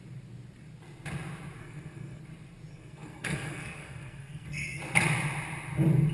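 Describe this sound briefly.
Squash rally.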